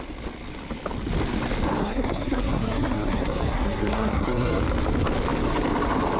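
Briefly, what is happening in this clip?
Mountain bike descending a rough dirt trail: tyres rumbling over dirt and rocks, the bike rattling and knocking over bumps, with wind rushing over the microphone.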